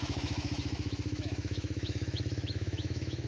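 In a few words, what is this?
motorcycle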